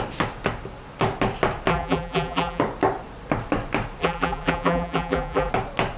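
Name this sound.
spatula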